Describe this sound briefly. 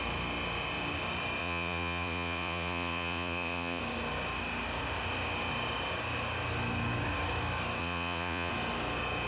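Supermarket refrigeration rack's reciprocating compressors running, a steady loud mechanical drone with a constant high whine over it.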